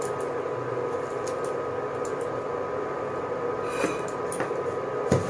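A steady machine hum with several thin, constant tones, with a couple of light clicks and knocks from kitchen utensils being handled about three and a half and five seconds in.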